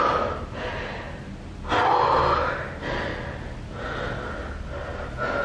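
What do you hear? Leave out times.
A man breathing hard after exertion.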